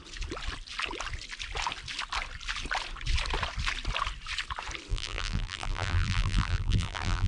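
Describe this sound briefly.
Feet wading through shallow water over a sandy channel bed: irregular sloshing and small splashes, with a low rumble underneath.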